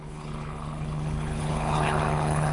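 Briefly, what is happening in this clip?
Motorbike engines running and revving on a dirt road, their pitch rising and falling, mixed with rough noise.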